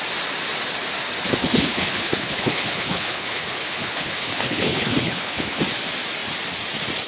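Heavy rain and wind of a severe thunderstorm: a steady rushing hiss, with short, dull gusts of noise between about one and a half and six seconds in.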